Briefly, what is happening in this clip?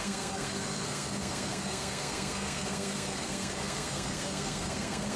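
Quanum Venture quadcopter's brushless motors and propellers buzzing steadily in hover, the pitch wavering slightly with throttle corrections.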